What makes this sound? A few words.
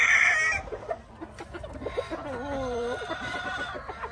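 rooster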